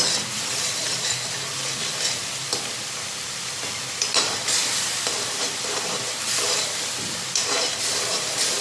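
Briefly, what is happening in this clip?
Onion, tomato and ginger masala paste sizzling as it fries in mustard oil in a metal pan. A metal spoon stirs and scrapes it.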